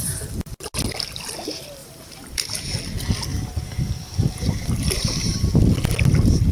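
Wind buffeting the microphone and choppy water splashing against an inflatable boat, growing louder in the second half. A single sharp click about two seconds in.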